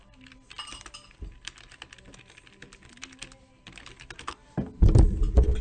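Computer keyboard keys clicking in quick irregular runs as a web search is typed. About five seconds in there is a much louder low thump and rumble lasting about a second.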